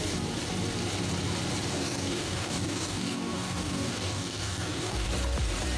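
Thin slices of beef frying in oil in a nonstick pan, giving a steady sizzle as they are turned with chopsticks. A heavy low bass comes in near the end.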